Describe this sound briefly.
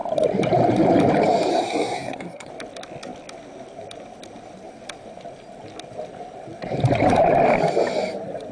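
Scuba diver breathing through a regulator, recorded underwater.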